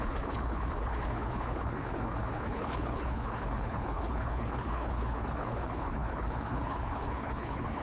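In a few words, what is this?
outdoor ambience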